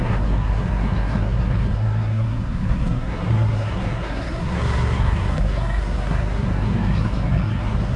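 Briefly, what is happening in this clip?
4x4 vehicle's engine running as it drives, its pitch rising and falling several times as it changes speed.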